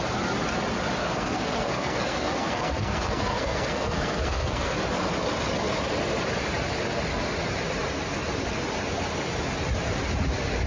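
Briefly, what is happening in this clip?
Creek water rushing and splashing over boulders below a waterfall: a steady, even wash of water noise.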